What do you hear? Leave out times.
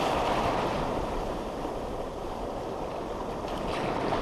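Small waves washing in over a shallow reef flat.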